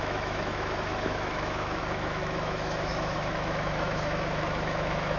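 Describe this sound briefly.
Four-cylinder diesel engine of an Infiniti Q50 2.2d idling steadily, a low, even hum with a few faint clicks.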